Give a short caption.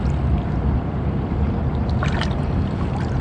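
Shallow river water moving around the camera, with a steady low rumble of wind on the microphone.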